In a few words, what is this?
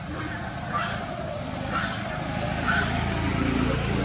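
monkey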